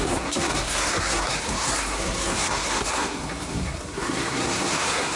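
Fingers rubbing skin-peeling gel over facial skin: a faint scratchy rubbing with many small crackles as the gel and dead skin roll up.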